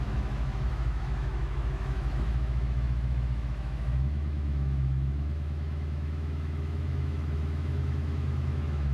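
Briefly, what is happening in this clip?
A vehicle engine rumbling low and steady, its level stepping up and down now and then.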